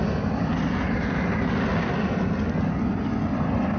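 Handheld propane torch burning with a steady rushing flame, singeing the small hairs off plucked chickens.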